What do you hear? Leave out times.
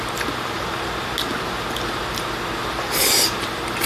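Eating sounds: a mouthful of stir-fried pork and pea shoots taken from chopsticks.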